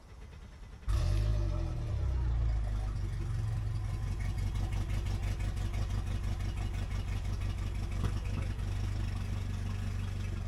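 Mercury outboard motor starting on the key: it catches about half a second in, revs briefly, then settles into a steady idle. The sound cuts off suddenly near the end.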